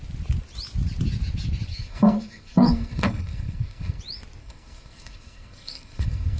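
Large square metal tin set down upside down on the ground: two hollow metallic knocks about half a second apart, midway through. A bird chirps in the background, short rising chirps about once a second.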